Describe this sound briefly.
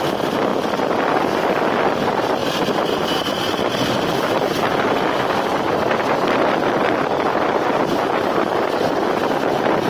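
Motorcycle running while being ridden along a street.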